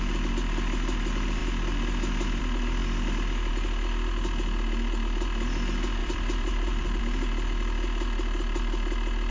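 A dirt bike's engine idling steadily close up. Behind it, the engine of an ATV in a mud hole rises and falls in pitch as it works through the mud.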